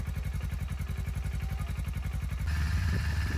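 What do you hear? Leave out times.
A 2010 Kawasaki Ninja 250R's parallel-twin engine idles steadily with the choke fully on, warming up after a cold start. The idle note jumps abruptly a few times through the stretch, settling into a steady, higher hum in the later part.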